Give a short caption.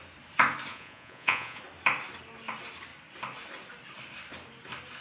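Kitchen knife chopping red chilies on a wooden cutting board.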